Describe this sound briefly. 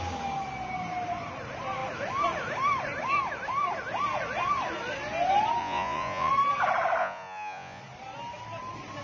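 Ambulance sirens sounding as the vehicles pass. They switch between a slow rising-and-falling wail and a fast yelp of quick up-and-down sweeps.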